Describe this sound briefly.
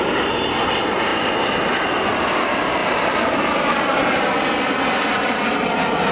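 Avro Vulcan bomber XH558 making a low flyby.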